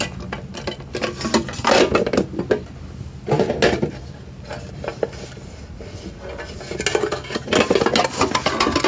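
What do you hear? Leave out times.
Hands handling small plastic cases and a tin box and tipping sprinkles and sequins onto slime: scattered clicks, rattles and light pattering, with a few sharper knocks.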